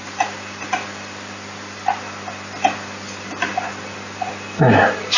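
Soft computer mouse clicks, about five spread out, over a steady low electrical hum, with one louder short noise near the end.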